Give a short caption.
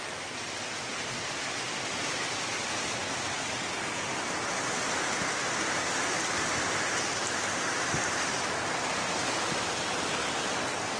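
Heavy storm rain pouring steadily on tree leaves, a typhoon downpour.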